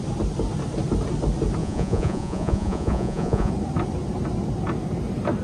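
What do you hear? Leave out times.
Timber Mountain Log Ride's log flume boat in motion: a steady low rumble with irregular clacks and knocks from the ride.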